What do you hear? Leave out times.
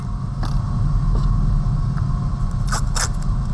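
Handling noise from a small wire-armature figure wrapped in newspaper and masking tape: scattered scrapes, rustles and light clinks of the wire.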